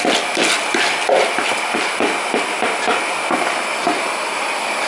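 A wooden spoon taps and scrapes against a plastic bowl, knocking the last of the washed basmati rice into the pot. The taps are light and uneven, about two a second, over a faint steady hiss.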